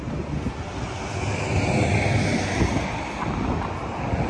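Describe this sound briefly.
A motor vehicle going past.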